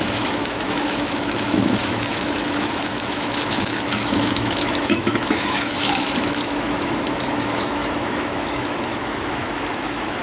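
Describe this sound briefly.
Egg and glass-noodle batter frying in hot oil in a nonstick pan.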